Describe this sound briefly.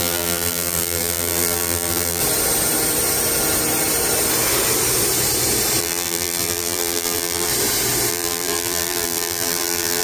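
Wood-Mizer LX250 portable bandsaw mill running, its band blade cutting lengthwise through a large horse chestnut log: a loud, steady sawing and motor noise throughout.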